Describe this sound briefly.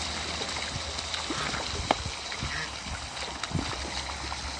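Ducks in a shallow puddle, with water sounds and short runs of duck calls.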